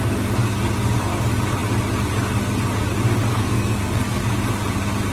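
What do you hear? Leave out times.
Bosch front-loading washing machine running, its motor and drum giving a steady low hum with no rise to spin speed. The machine has a fault that keeps it from spinning.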